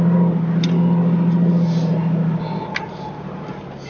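Jeep engine running as it drives a dirt track, a steady low drone that fades about two and a half seconds in. A couple of light knocks.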